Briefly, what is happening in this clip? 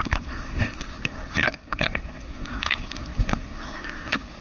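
Sea water slapping and sloshing against a camera at the surface as it dips under and back up.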